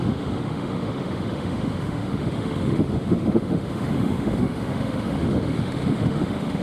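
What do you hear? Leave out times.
Jukung outrigger boat engines running steadily, mixed with the rush of choppy, breaking water.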